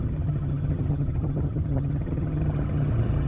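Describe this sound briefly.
Riding-speed wind rumble buffeting an action camera's microphone, over the steady running of a Peugeot Metropolis scooter's engine and the motorcycles riding just ahead.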